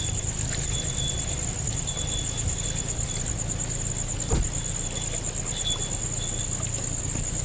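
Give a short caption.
Insects trilling in one steady high note, with short high chirps coming and going, over a continuous low rumble.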